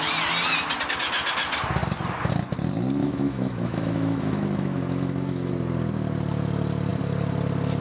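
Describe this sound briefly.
Mazda RX-7 FD's turbocharged two-rotor rotary engine being started.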